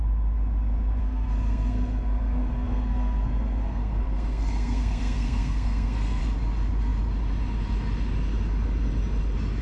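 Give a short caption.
Steady, loud low rumble of a moving vehicle.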